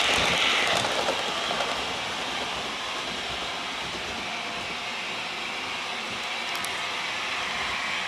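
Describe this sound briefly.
Sound-fitted OO gauge model Class 55 Deltic locomotives running round the layout, their onboard speakers playing the Napier Deltic diesel engine sound along with the rumble of wheels on the model track. It is loud as a locomotive passes close, fades as it moves away, swells again.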